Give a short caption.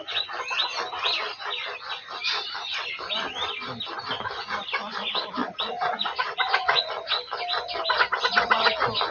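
Birds calling in the background: many short chirps overlapping throughout, with a few lower, drawn-out calls that fall slightly in pitch.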